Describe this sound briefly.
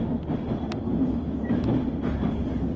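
Train running, heard from on board: a steady low rumble broken by irregular clacks of the wheels over rail joints.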